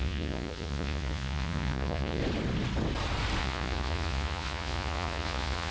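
Wind buffeting the on-board camera microphone over the rush of lake water along the hulls of a Hobie Getaway catamaran under sail. A heavy low rumble with a hiss that grows brighter about three seconds in.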